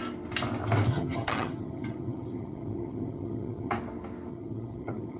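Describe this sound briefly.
Handling noise from a vacuum cleaner motor being turned over in the hands: a few scattered clicks and knocks of its metal and plastic parts, over a faint steady hum.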